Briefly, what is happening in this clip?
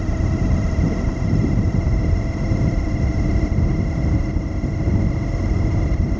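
Motorcycle on the move: steady engine and road rumble with a constant thin whine over it.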